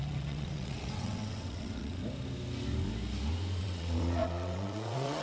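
Ariel Nomad's Honda four-cylinder engine running steadily, then revving up with a rising pitch from about two and a half seconds in as the car pulls away.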